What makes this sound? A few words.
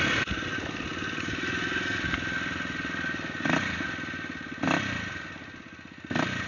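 motorcycle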